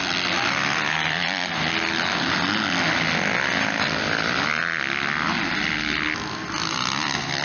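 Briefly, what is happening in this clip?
MX2 motocross bike engines racing, revving up hard and easing off again and again, the pitch sliding up and down with each throttle change.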